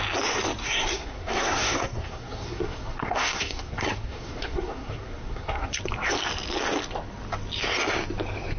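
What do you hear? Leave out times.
Close-miked eating sounds: biting into and chewing glazed rolls of meat, a dense run of sharp clicks and smacks from the mouth.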